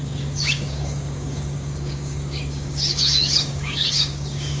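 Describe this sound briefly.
Red-rumped swallows chirping at their mud nest.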